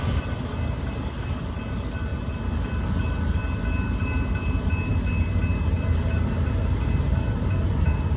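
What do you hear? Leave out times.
Train rolling past on the track: a steady low rumble that grows slightly louder.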